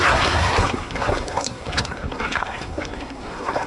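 Kayak paddling: paddle blades dipping and splashing in the water, with drips, loudest in the first second.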